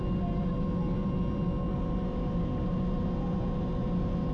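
Helicopter running steadily: a constant engine and rotor drone with a steady whine on top.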